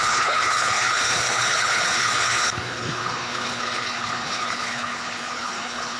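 Steady whir and air hiss of the Sculpfun S10 laser engraver's small air-assist compressor. About three seconds in it drops abruptly to a quieter hum, with a soft knock just after.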